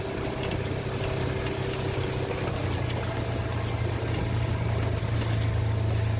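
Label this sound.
vehicle engine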